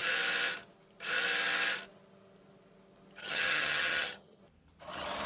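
Electric household sewing machine running in four short bursts of under a second each, with pauses between. It is stitching a cord inside a folded fabric strip to make piping.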